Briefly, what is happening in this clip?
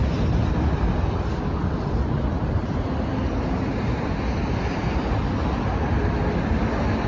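Steady city road traffic noise: cars running along a wide avenue on a wet road.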